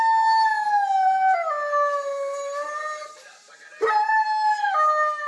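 Long-coated German Shepherd howling: two long howls, each dropping in pitch in steps, the second starting a little past halfway.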